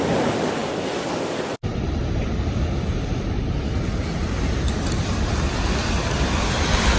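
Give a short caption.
Atlantic surf washing onto the rocky shore below a cliff, mixed with wind rumbling on the microphone.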